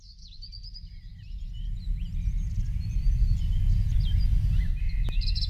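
Several songbirds chirping and trilling over a low rumble that grows louder toward the middle.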